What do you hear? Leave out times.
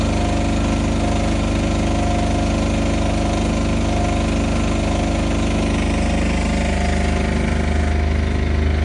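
Engine-driven paddle mortar mixer running steadily as it churns a batch of hempcrete.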